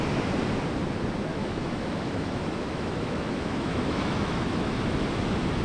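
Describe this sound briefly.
Ocean surf from a large hurricane swell breaking, a steady rush of noise without letup.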